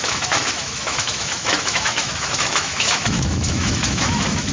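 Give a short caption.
Steady rain falling on tree foliage: an even hiss with many pattering drops.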